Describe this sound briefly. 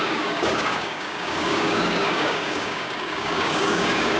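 Amrep Octo front loader on a White Xpeditor garbage truck lifting and dumping a commercial bin over the cab. The engine revs up to drive the hydraulics, and a steady whine rises and holds in several stretches.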